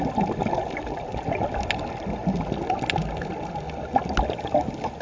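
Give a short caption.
Scuba diver breathing through a regulator underwater.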